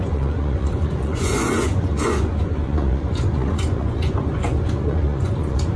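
A person slurping cold sesame-sauce noodles: one longer slurp about a second in, then a shorter one just after, with faint clicks scattered around them.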